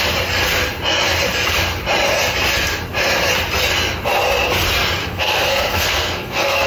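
A man breathing hard and rhythmically through jumping lunges, with a puff of breath a little more than once a second.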